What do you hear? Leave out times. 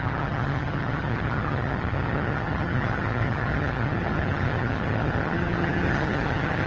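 Motor vehicle noise.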